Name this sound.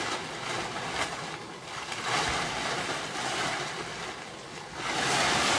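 tarpaulin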